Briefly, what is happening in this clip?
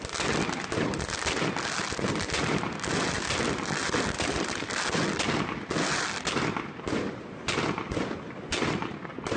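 Evolution Fireworks 'The Golden Age' 160-shot cake firing.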